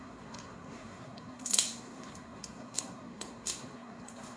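Shellfish shells being cracked and picked apart by hand: scattered sharp cracks and clicks, the loudest a little under two seconds in.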